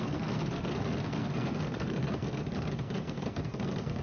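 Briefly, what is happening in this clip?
Kerala vedikkettu fireworks barrage: a rapid, continuous string of loud explosions merging into one roar.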